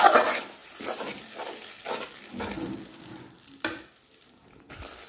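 A metal spatula stirring and scraping a thick tomato-and-spice masala as it sizzles in a metal kadai, the masala being fried down (bhuna). It is loudest in the first second, then quieter, with one sharp click about four seconds in.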